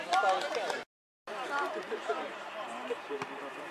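Scattered voices of spectators and players calling out at an outdoor football match, with a few short knocks. The sound cuts out completely for a moment about a second in.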